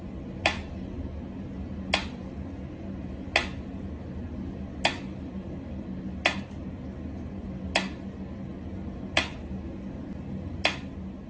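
Mechanical pendulum metronome ticking slowly and evenly, about one tick every second and a half. Near the end a quick clatter of several louder knocks as a cat swats at the metronome.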